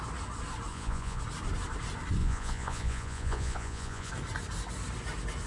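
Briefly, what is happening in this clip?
Whiteboard eraser wiping across a whiteboard, a faint scratchy rubbing as the marker writing comes off.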